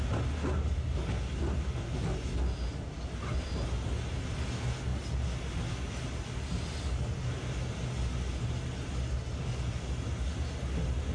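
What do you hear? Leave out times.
Freight locomotive running light, heard from inside its cab: a steady low rumble of the running gear on the rails.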